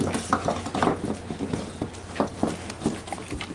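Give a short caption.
Several dogs licking and gobbling ice cream from bowls, the bowls knocking and scraping on the tile floor in quick, irregular clicks and clatter.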